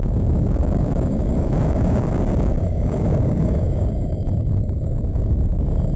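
Wind buffeting a paraglider's harness-mounted camera microphone in flight: a loud, heavy low rumble that jumps up right at the start and stays steady.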